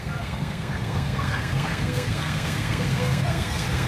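Street ambience: a steady low rumble of motor traffic, with people's voices talking in the background.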